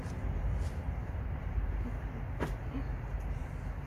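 Steady low outdoor rumble with one sharp click about two and a half seconds in.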